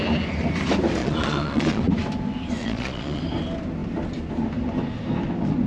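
Sheep bleating from a grazing flock over a steady low mechanical rumble, with one sharp knock about two seconds in.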